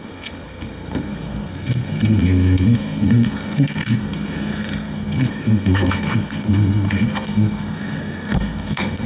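Small sharp clicks and taps from fingers handling rigging thread and tiny wooden deadeyes on a wooden jig, scattered irregularly, the loudest about three and a half seconds in and near the end, over a steady low hum.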